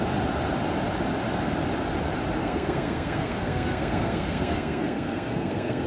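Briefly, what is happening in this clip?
Pacific Ocean surf breaking and washing up a sandy beach.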